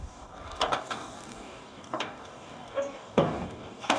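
Metal clinks and clacks from a spatula working on a gas grill's grate and side shelf, about five sharp knocks in all, the loudest near the end as the grill lid is shut.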